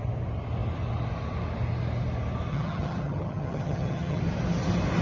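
A car engine running steadily, its note rising slowly, with a rush of noise swelling louder near the end.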